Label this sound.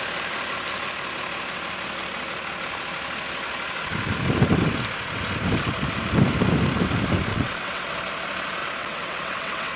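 wind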